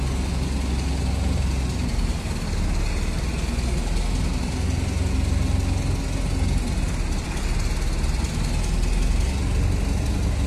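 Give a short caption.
A heavy engine running steadily, with a deep, even rumble.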